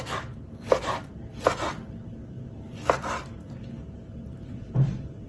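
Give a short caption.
Kitchen knife slicing a tomato on a wooden cutting board: about seven cuts, each a short slicing swish ending in a tap of the blade on the wood.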